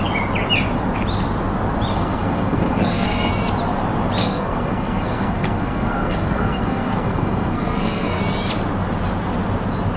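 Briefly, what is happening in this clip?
Birds calling in the surrounding trees.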